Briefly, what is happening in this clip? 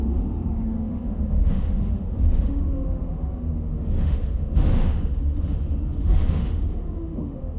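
Inside an Optare Solo single-deck bus under way: the diesel engine's note rises and falls several times through acceleration and gear changes over a steady low rumble.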